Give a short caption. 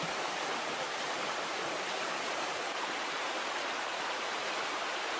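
A shallow, fast-flowing stream rushing steadily over rocks.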